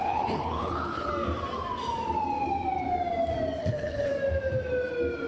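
A siren wails, rising in pitch for about a second and a half and then slowly falling away.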